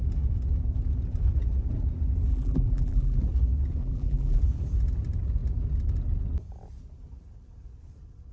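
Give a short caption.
Steady low road and engine rumble heard from inside a moving vehicle's cabin.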